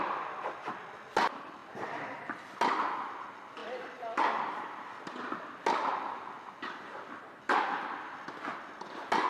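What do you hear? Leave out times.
Tennis rally in an echoing indoor hall: racket strokes and ball bounces.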